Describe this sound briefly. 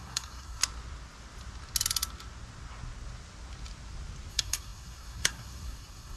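Hand ratchet wrench clicking in several short runs, with single metallic ticks between, over a low steady background rumble.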